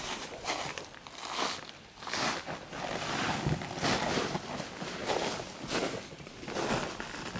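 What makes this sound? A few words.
leaf rustling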